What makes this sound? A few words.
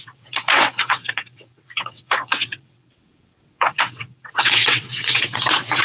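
handling noise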